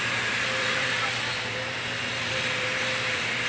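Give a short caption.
A power tool's motor running steadily, with a faint wavering whine over a constant hiss and hum.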